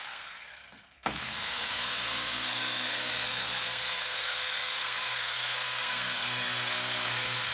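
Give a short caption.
Corded handheld power tool shaping a block of seat foam.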